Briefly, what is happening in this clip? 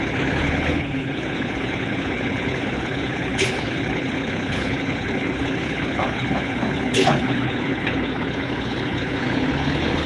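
Mack R-model roll-off truck's diesel engine running at raised revs to work the hydraulic hoist, with a strong steady tone.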